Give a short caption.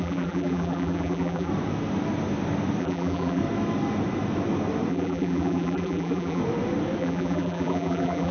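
London Underground train on the far platform pulling away, with a steady low rumble.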